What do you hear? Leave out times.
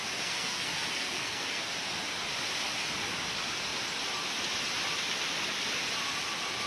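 Fast mountain river rushing over boulders in white-water rapids, a steady wash of water noise.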